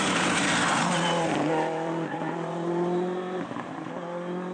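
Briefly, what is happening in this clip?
Rally cars driven flat out on a tarmac stage, one after another: each engine revs up, drops in pitch at every gearshift and climbs again as the car accelerates past.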